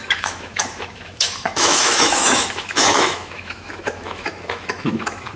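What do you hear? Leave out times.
Close-up eating sounds: a man slurping instant noodles and chewing with his mouth open, with several loud slurps spread through and wooden chopsticks clicking against a stainless steel bowl in between.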